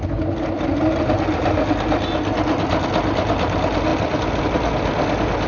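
Jaguar CD-2205MP computerized sewing machine running at a steady speed, its needle stitching a decorative zigzag pattern with a rapid, even run of strokes.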